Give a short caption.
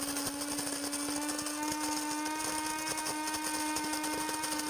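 Cuisinart DBM-8 Supreme Grind burr mill grinding coffee beans on a medium setting: a steady electric motor whine over a hissing grind, its pitch creeping slowly upward.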